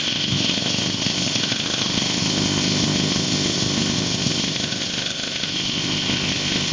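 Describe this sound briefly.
Cub Cadet 108 garden tractor's single-cylinder Kohler engine running steadily under load while the tractor pulls a plow through garden soil.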